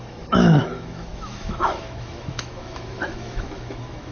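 A dog gives one short whining bark about half a second in, then two fainter, shorter cries.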